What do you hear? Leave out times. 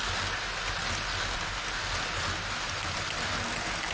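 HO-scale model trains running on Kato Unitrack: a steady rushing of wheels on rail with rapid fine clicking over the track joints.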